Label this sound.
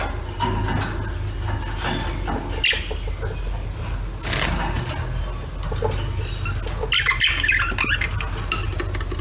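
budgerigar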